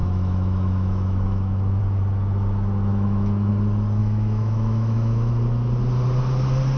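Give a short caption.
Turbocharged VW Gol four-cylinder engine heard from inside the cabin, pulling in one gear with its revs climbing slowly and evenly. A faint high whine rises along with it; the owner puts the car's noise down to a gearbox that is failing.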